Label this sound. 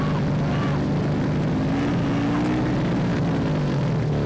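motorcycle engine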